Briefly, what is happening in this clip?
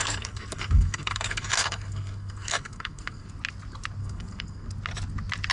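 Clicks, rattles and jingles of handling a handheld fish scale and clipping a fish onto it.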